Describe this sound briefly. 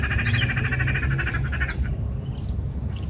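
Birds calling.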